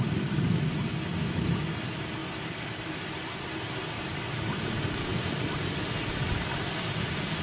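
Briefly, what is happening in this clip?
Steady heavy rain.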